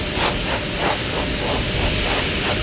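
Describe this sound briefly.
Steady hiss of an old broadcast recording.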